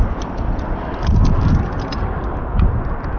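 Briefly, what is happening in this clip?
Climbing gear clinking on a harness rack: scattered sharp metallic clicks over a steady rushing noise, with a few soft low thuds.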